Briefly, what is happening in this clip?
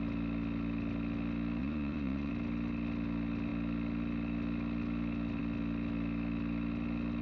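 Fichtel & Sachs ST-204 two-stroke engine of a portable generator set running at a steady, constant speed on a test run.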